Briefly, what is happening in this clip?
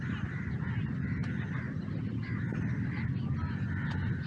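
Birds calling over and over in short harsh calls, many in quick succession, over a steady low rumble.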